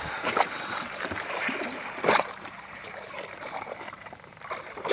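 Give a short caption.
Sea water splashing and lapping beside a boat as Indo-Pacific humpback (pink) dolphins surface alongside, with several sharper splashes at intervals.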